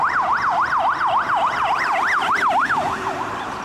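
Police van siren on a fast yelp, the pitch sweeping up and down about four times a second, fading toward the end, with street traffic noise beneath.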